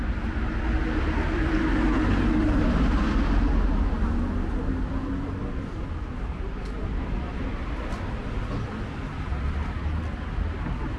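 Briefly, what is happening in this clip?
Street traffic: cars driving past on a wide city road, each swelling up and fading away.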